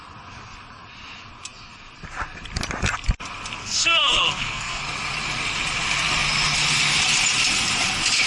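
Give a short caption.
Wind and road noise from a moving bicycle.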